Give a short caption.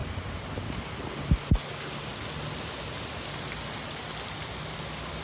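Very heavy rain falling steadily, a dense even hiss.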